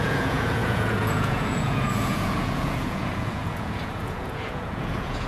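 A passing road vehicle: a steady rumble and road noise with a thin whine sliding slowly down in pitch, fading as it goes.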